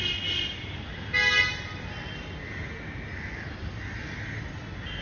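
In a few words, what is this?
car horn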